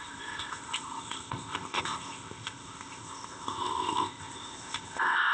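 Close-miked eating and drinking: a few short crisp clicks of chewing, then slurping sips of coffee from a mug, the loudest a half-second slurp near the end.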